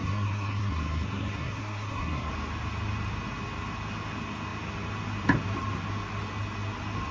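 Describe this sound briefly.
Stratasys Objet260 Connex3 3D printer running with a steady mechanical hum and a thin whine.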